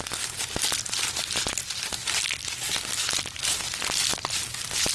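Giraffe tearing at a hung bundle of leafy branches: faint rustling and crackling of leaves and twigs, with many small crisp snaps at irregular intervals.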